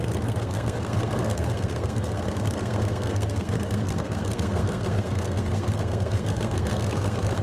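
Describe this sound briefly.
Two supercharged nitro-burning nostalgia funny car engines idling together at the starting line, a loud, steady low rumble.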